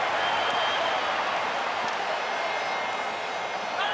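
Steady noise of a large football stadium crowd, fading slightly toward the end.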